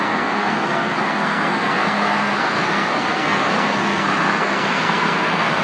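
Steady roar of freeway traffic, with a faint hum that drops out and returns a couple of times.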